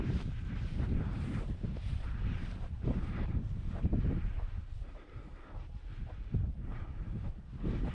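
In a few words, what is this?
wind noise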